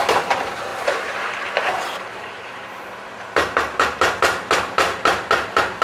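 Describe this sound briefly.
Kitchen clatter: a few irregular knocks.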